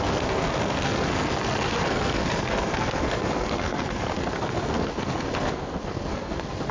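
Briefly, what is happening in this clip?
Nissan 300ZX twin-turbo V6 running hard on a race track, heard from inside the car.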